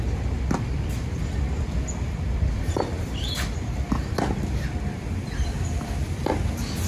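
Tennis ball struck by rackets in a baseline rally: four sharp pops a second or two apart, the loudest about four seconds in.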